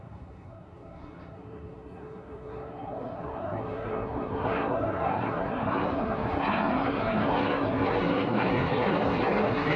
大同路海濱公園, Taitung City, Taitung County - Square in the park
Square in the park, Fighter flying past, Traffic sound, Birdsong, Tourist
Zoom H2n MS +XY
臺東縣, 臺灣, 18 December 2020